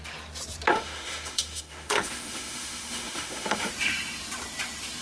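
About five short, sharp clicks and knocks of hand tools, pliers and metal fittings, being handled at an open fuel pump access hole, the loudest about one and a half seconds in, over a faint steady low hum.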